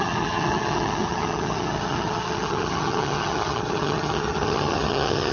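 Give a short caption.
Case IH 620 Quadtrac's diesel engine working under load as it pulls a scraper through dirt, getting louder as it passes close and easing off after. A few sharp knocks stand out over the engine.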